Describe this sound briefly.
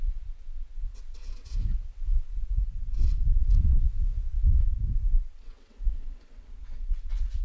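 Acrylic (plexiglass) sheet being scored by hand with a plexiglass cutter drawn along a clamped straightedge, in a series of scraping strokes.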